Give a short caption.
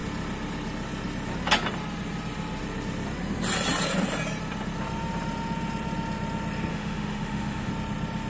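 JCB 540-140 telehandler's diesel engine running steadily while the machine creeps forward and steers, with a steady whine that shifts slightly in pitch a few times.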